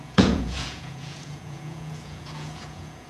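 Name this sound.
thump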